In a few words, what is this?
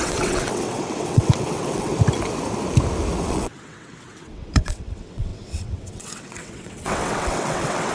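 stream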